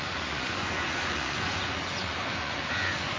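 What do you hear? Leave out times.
An engine running with a steady low drone that slowly grows louder.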